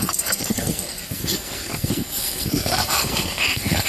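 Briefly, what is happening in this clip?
Bulldogs breathing and snuffling as they plough through deep snow, with a steady run of irregular soft crunches from footsteps in the snow.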